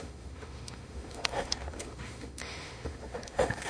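A lemon half being twisted and pressed by hand on a glass citrus reamer: irregular wet squelches and small clicks of the fruit and hand against the glass.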